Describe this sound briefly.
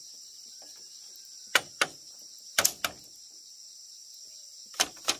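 Sharp knocks and strikes from hand-tool building work.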